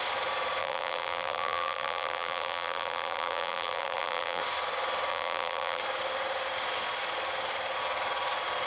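Home-movie film projector running steadily, its motor and film transport making an even mechanical whir.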